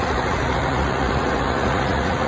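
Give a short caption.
Steady running noise of a locomotive-hauled electric passenger train at speed, heard from on board: an even rumble of wheels on rails and carriage without a distinct rhythm.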